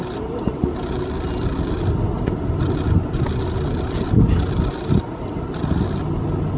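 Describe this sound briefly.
Outdoor amusement-park ambience: a steady low rumble with scattered knocks and faint passing voices.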